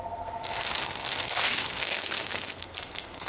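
Cellophane bag crinkling as it is handled and turned over, with a paper pack inside. The crinkling starts about half a second in and goes on for about two and a half seconds in short crackles.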